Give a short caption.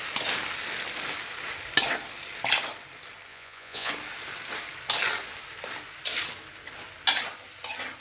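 Pasta frying in a metal pot, stirred with a spoon.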